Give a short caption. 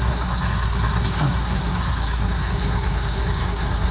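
Massey Ferguson 30B tractor-loader-backhoe engine running.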